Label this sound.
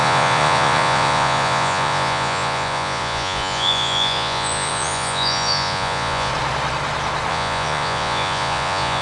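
electric motor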